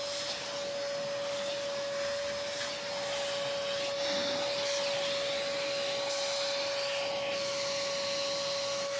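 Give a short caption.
Vacuum cleaner running steadily with a constant motor whine, its suction hiss rising and shifting as the nozzle is drawn through a cat's fur.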